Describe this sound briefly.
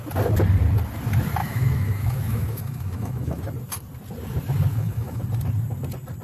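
Plastic case of a portable multiband radio being handled and pried open: scattered clicks and scraping of plastic parts, over a low rumbling hum.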